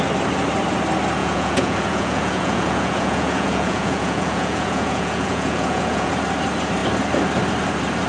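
A car engine idling steadily, with a single short click about one and a half seconds in.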